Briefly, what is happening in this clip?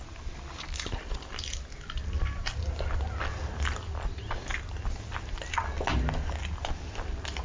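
Close-miked eating: chewing and wet mouth smacks as handfuls of curry-soaked rice and chicken are eaten by hand. Many short sharp clicks run through it over a low rumble.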